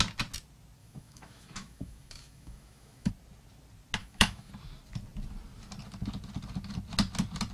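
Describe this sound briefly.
Small Phillips screwdriver backing out the bottom-case screws of a laptop, heard as spells of light scraping and rattling. Between them come sharp clicks and taps as screws and tools are handled and set down.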